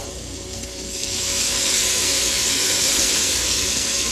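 Chicken broth poured from a carton into a hot Dutch oven of sautéed onions, celery and flour: from about a second in, the liquid hits the hot pan and sizzles, swelling and then easing off as it cools the pot.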